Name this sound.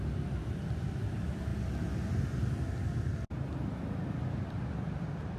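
traffic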